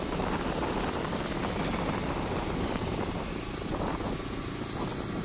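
Steady rumble of a moving road vehicle, engine and road noise, with no break.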